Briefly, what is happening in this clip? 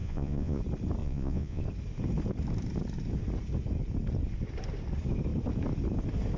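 Mountain bike ridden fast over a dirt-jump trail: a steady low rumble of tyres on dirt and wind buffeting the camera microphone, with frequent knocks and rattles from the bike over bumps and landings.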